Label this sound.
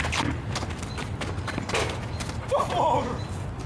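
basketball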